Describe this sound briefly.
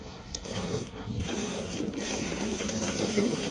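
Milk squirting from a hand-milked sheep's teats into a steel bucket already holding frothy milk: a steady splashing hiss.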